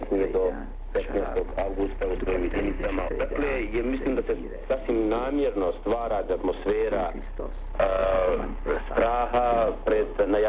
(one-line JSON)
{"title": "Radio under sanctions Belgrade, Serbia", "date": "1999-06-25 20:00:00", "description": "archive recording, from a trip to Belgrade in 1999", "latitude": "44.80", "longitude": "20.49", "altitude": "140", "timezone": "Europe/Belgrade"}